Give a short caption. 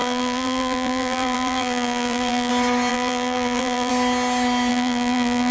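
Electric palm sander with 80-grit sandpaper running on painted wood, a steady motor hum whose pitch wavers slightly as the sander is worked along the frame.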